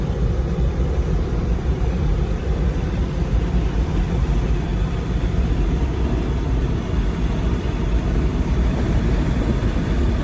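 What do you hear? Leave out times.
Toyota Land Cruiser 100 cruising in fifth gear at highway speed, heard from inside the cabin: a steady engine drone mixed with road and wind noise.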